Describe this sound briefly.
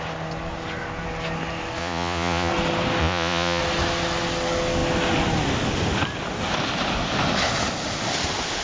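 Small waves breaking on a sandy shore, with wind on the microphone.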